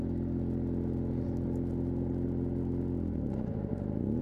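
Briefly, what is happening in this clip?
BMW R1200GS LC Adventure's liquid-cooled boxer twin running under way. It holds a steady note.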